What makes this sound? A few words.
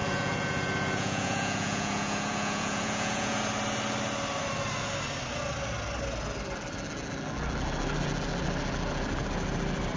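truck engine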